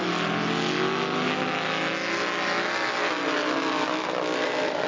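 Engines of two mud-racing trucks running hard at full throttle side by side down the track, a loud steady drone of several engine pitches at once that shift slowly as they pull away.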